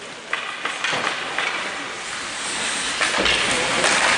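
Ice hockey play: skate blades scraping the ice in a hiss that builds towards the end, with about five sharp clacks of sticks and puck.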